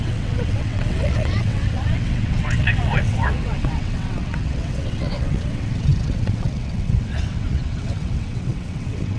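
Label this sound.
crowd chatter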